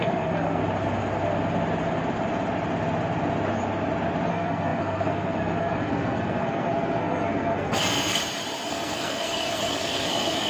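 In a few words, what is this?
locomotive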